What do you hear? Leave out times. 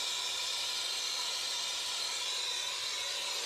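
Brazing torch flame hissing steadily while copper refrigerant lines are brazed onto a new heat pump compressor.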